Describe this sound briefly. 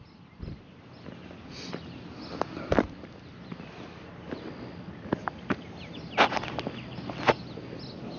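Footsteps on a gravel boat ramp, a few scattered irregular clicks and crunches.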